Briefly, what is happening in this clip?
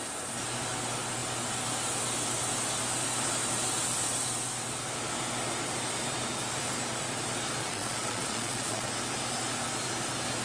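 Wood-Mizer LT50 band sawmill, driven by its electric motor, sawing lengthwise through a walnut log: a loud, steady running noise with a strong high hiss from the band blade in the wood.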